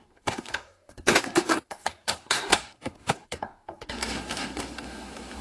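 Nespresso capsule coffee machine being loaded and set going: a quick run of sharp clicks and clacks, then from a little past halfway the machine brewing with a steady hum and a fast pulsing buzz as coffee pours into a ceramic mug.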